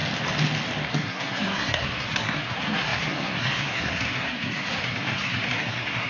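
Piko H0-scale SU45 diesel model locomotive and its double-deck coaches running on layout track: a steady rolling rattle of wheels on rails over a low motor hum.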